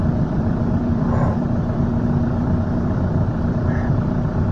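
Steady engine and road noise of a moving vehicle, a constant low drone with a steady hum running through it.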